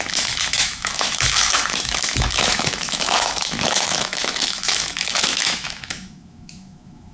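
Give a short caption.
Plastic candy-bar wrapper crinkling in repeated bouts as it is handled, turned over and opened, with short pauses between handlings.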